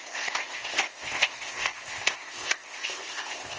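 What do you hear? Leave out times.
A small audience applauding, with a few louder single claps standing out above the steady patter of hands.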